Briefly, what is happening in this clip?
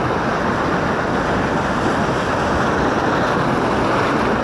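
Sea waves breaking and washing against the rocks of a breakwater: a continuous rush of surf.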